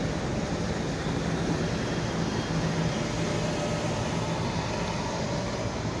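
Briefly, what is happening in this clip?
Diesel locomotive idling, heard close up: a steady, even engine rumble with a low hum.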